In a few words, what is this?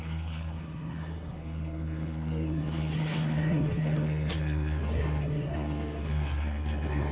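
motor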